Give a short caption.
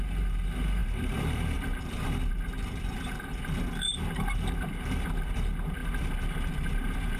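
Race truck's engine idling steadily, heard from inside the cab.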